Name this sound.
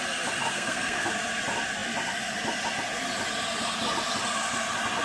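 steam locomotive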